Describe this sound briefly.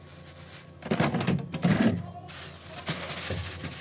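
Plastic bags of salad greens rustling and crinkling as they are handled and pushed into a refrigerator's vegetable drawer.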